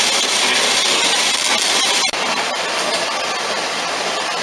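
A steady hiss, with a brief louder rush about one and a half seconds in.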